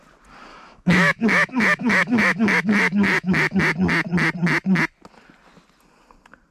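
A duck call blown in a fast, even run of about sixteen loud quacks over some four seconds, starting about half a second in and stopping abruptly.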